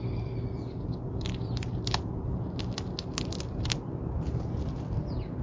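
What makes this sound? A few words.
outdoor ambience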